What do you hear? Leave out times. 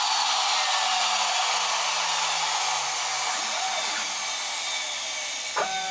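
Porter-Cable router used as the spindle of a homemade CNC router, running with a steady whine.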